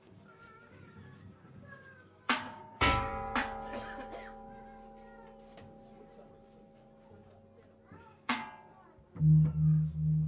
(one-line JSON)
{"title": "Tachiki Kannon Anyo-Ji - New Years Gongs at Tachiki Kannon", "date": "2019-01-27 16:00:00", "description": "Tachiki Kannon is a temple/shrine in the city of Otsu. The temple is located at the top of a hill reached by climbing hundreds of steep stone steps.\nEvery Sunday during the first month of the year the temple is open and active for bestowing new year's luck. By custom every person in the neighborhood is supposed to visit to the temple during this time.\nIn the main area worshippers line up to offer money and obeisances to an incense clouded shrine in which Shinto priests are wailing on an array of gongs, drums and chimes. It is hard to be in this area for more than a few minutes as the sound is nearly deafening.", "latitude": "34.92", "longitude": "135.91", "altitude": "239", "timezone": "GMT+1"}